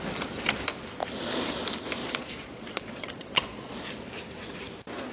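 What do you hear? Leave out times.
Scattered light metallic clicks and taps with glove rustle as long-nose pliers and hands work the screws loose on a Mercedes M272 V6's EGR valve and pull the valve free.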